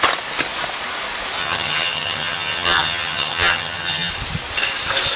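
Bare hand striking red clay bricks on a concrete slab: a series of sharp cracks and knocks, about five and unevenly spaced, as bricks are chopped and set back down on the slab, over a steady background noise.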